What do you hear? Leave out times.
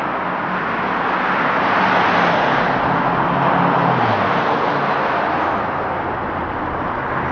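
Outdoor ambience of road traffic: a steady rushing noise that swells and fades as vehicles pass.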